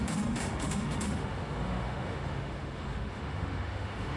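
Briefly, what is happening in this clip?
A cargo strap's ratchet buckle being worked to tighten a strap across pallets.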